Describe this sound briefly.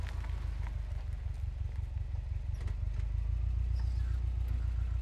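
Subaru Forester XT's turbocharged 2.5-litre flat-four running through an aftermarket turbo-back exhaust with a steady low rumble as the car moves into position.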